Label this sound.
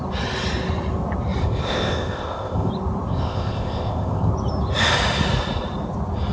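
breathing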